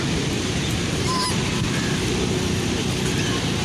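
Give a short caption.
White domestic geese calling.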